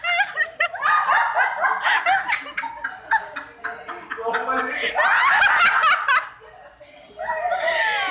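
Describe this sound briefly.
A group of people laughing in several loud bursts, with high, wavering squeals of laughter mixed with talk.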